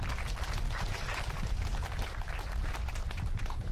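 Audience applauding: many hands clapping densely and irregularly.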